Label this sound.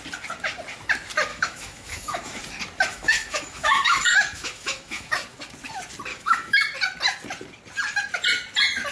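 puppy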